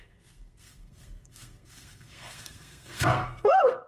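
Metal apple slicer-corer being forced down through a whole apple: faint cracking as the blades work into the flesh, then a loud thunk about three seconds in as it breaks through onto the plastic cutting board. A short vocal cry follows near the end.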